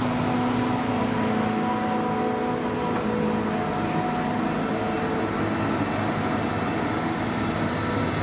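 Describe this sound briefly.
Claas Jaguar 850 forage harvester running and chopping whole-crop silage, with a tractor and trailer running alongside. The steady machine hum grows gradually louder as they approach.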